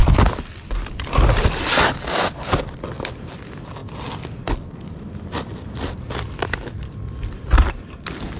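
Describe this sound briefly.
Roofer at work on a roof: irregular footsteps, thuds and crinkling as shingles are handled.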